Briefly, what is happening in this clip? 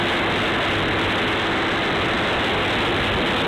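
Model biplane's motor and propeller running in flight, heard from a camera riding on the plane.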